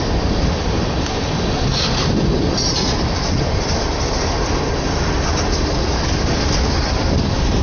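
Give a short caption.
A train rolling past close by: a steady deep rumble with regular clicks of wheels over rail joints.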